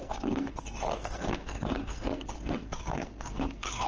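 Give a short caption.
Hard ice cubes being bitten and chewed straight out of a plastic ice cube tray, close to the mouth: continuous, irregular crunching and cracking.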